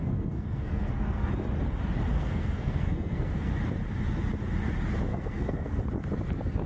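Strong wind buffeting the microphone over the steady low rumble of a tugboat's engine, with the wash of the sea.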